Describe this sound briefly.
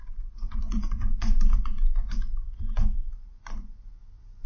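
Typing on a computer keyboard.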